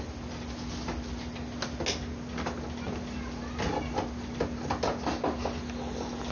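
Scattered light clicks and knocks as wood and kindling are handled and shifted at a rocket heater's feed opening, over a faint steady hum.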